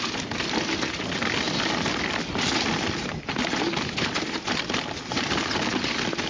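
Mountain bike descending a wet, rocky trail: a steady rush of wind on the camera microphone, with the tyres and bike knocking and rattling over rocks.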